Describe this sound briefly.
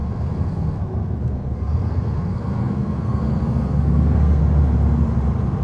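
Caterpillar C13 ACERT diesel engine of a NABI 40-SFW transit bus, heard from inside at the rear of the bus, running with a steady low rumble.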